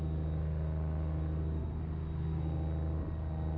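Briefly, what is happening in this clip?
Fishing boat's inboard engine running steadily under way, a deep hum of unchanging pitch.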